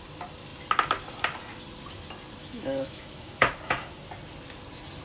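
Green chillies and spices sizzling in hot oil in a kadai, with a steel spoon stirring and knocking against the pan several times, the sharpest knock a little after the midpoint. The chillies are being fried to take off their heat.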